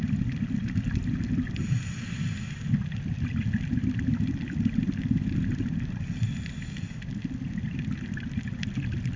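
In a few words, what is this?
scuba regulator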